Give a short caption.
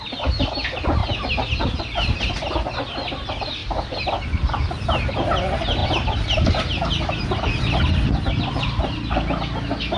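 Roosters and hens clucking steadily while foraging, with many short calls overlapping.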